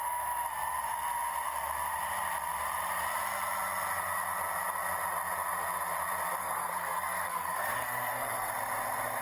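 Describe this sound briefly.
Blade 350 QX quadcopter's four brushless motors and propellers spooling up.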